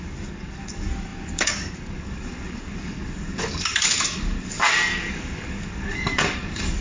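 Sharp metallic clinks and plastic knocks from handling mechanical coin-operated vending machines and their coin-filled trays, about six in all, several close together near the middle, some with a brief ring.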